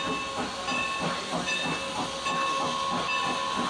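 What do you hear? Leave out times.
Passenger coaches of a steam train rolling past, wheels clicking over the rail joints.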